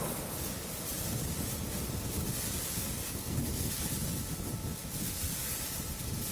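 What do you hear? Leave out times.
Wind buffeting the microphone: a steady rumble with a hiss over it.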